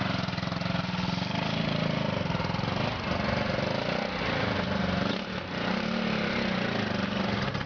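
A custom chopper motorcycle's engine running as the bike pulls away at low speed. Its pitch rises and falls a few times with the throttle.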